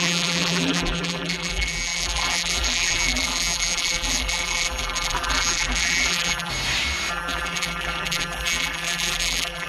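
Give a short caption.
An electric shop machine running steadily: a high, even whine over a rush of air.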